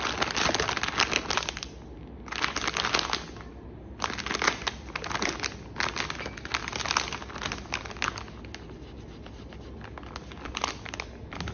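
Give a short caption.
Hands handling a cardboard blind box and a printed foil packaging bag: bouts of crinkling and rustling as the bag is squeezed and turned over.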